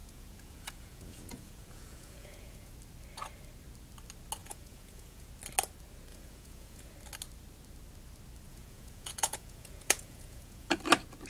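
Scattered light plastic clicks and taps from small makeup tubes and caps being handled close to the microphone, a few at a time, growing more frequent and louder near the end.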